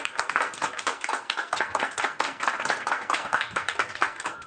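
A small group of people clapping their hands in steady applause, many quick overlapping claps, fading away near the end.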